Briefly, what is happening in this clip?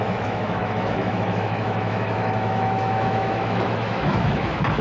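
JR Kyushu 813 series electric train heard from inside the motor car while running, with the Toshiba GTO VVVF inverter and traction motors humming steadily.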